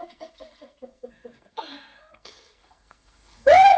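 A man laughing in a quick run of short "ha-ha" pulses, then after a brief lull a very loud, short yell near the end, followed by a harsh noisy burst.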